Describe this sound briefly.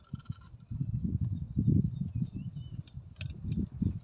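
Irregular low rubbing and bumping as an earthen toddy pot tied with rope is handled against the top of a palmyra palm, with small birds chirping faintly.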